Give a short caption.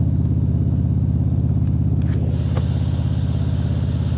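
A touring motorcycle's engine running at a steady cruise, with wind and road noise.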